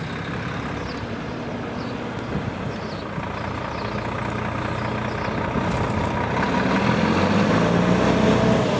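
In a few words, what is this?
truck engine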